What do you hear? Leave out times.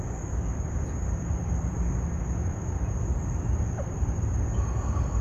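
Crickets trilling: a steady, thin, high-pitched tone over a low background rumble.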